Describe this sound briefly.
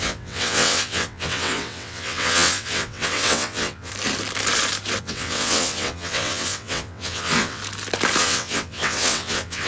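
Hands kneading and pressing slime.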